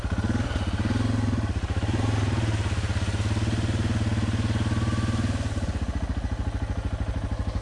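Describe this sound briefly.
Suzuki DR650's single-cylinder four-stroke engine running as it is ridden, its pitch rising and falling over and over with the throttle.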